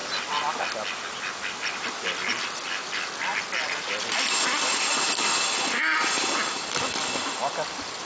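Domestic ducks quacking repeatedly while a herding dog moves the flock. A louder, noisier stretch comes about halfway through.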